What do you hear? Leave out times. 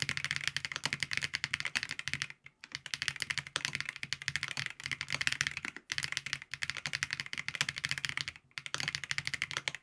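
Steady fast typing on a FancyTech Origin 65A mechanical keyboard with lubed Geon Black switches, a gasket-mounted POM plate and ABS keycaps.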